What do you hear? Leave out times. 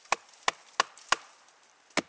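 Batoning.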